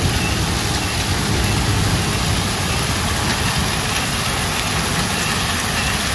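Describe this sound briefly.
Hail and heavy rain falling and pattering on flat garage roofs and wet pavement, a dense steady hiss.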